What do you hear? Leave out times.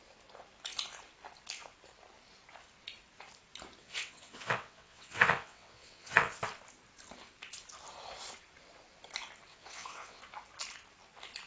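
Close-miked chewing and mouth sounds of a person eating curry-soaked rice by hand, with fingers gathering rice on a plate.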